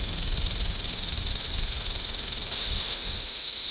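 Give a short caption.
Rattlesnake rattling its raised tail: a continuous, high, dry buzz that holds steady.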